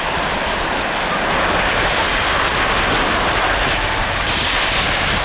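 Ocean surf washing onto a sandy beach, with wind buffeting the microphone; the wash grows louder about one and a half seconds in.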